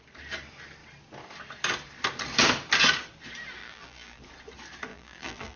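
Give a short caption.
Metallic clattering and knocking from dismantling an Xbox 360's sheet-steel chassis by hand: the screwdriver, screws and parts knock against the metal case.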